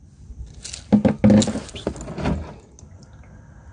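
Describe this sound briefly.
Engine oil draining from the drain-plug hole into a catch pan, with wet squishing and splashing handling noises in bursts.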